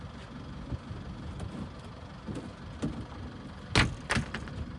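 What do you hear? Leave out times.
Boat engine running steadily at low speed, a low even hum.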